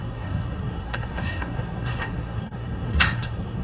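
An aluminium diamond-plate box being handled on a workbench: soft scuffs, then a short ringing metallic clink near the end. A steady low hum runs underneath.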